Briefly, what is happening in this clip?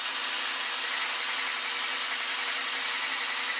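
Metal lathe running steadily while a carrbide tool takes a roughing cut on a metal bar, a steady machine whine made of several tones.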